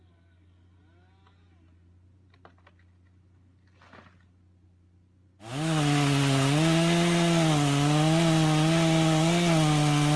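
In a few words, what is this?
chainsaw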